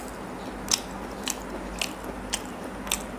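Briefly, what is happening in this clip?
Close-miked mouth sounds of a person eating rice and curry by hand: wet chewing and smacking.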